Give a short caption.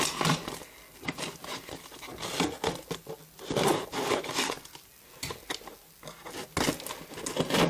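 Hands working at a cardboard shipping box to get it open: irregular scraping and rubbing of cardboard, in short uneven bursts with a few sharper scrapes.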